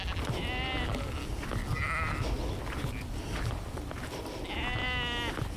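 Sheep bleating: three quavering bleats, the last one longer, a little after four and a half seconds in.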